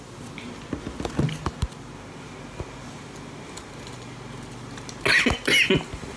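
A person coughing: a quick, loud run of three or four coughs about five seconds in, after softer throat sounds near the start.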